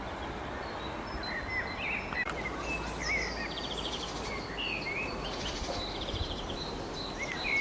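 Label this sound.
birds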